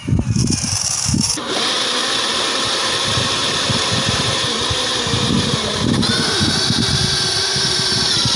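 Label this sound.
RC truck motor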